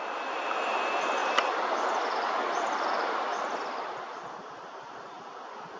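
Wind rushing through the bush, swelling and then fading, with a sharp click about one and a half seconds in.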